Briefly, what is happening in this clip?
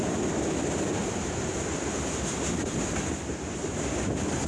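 Freight cars of a CN mixed freight train (tank cars, boxcars, covered hoppers) rolling by. Their wheels make a continuous rumble with clickety-clack over the rails, easing off briefly a couple of times as the cars pass.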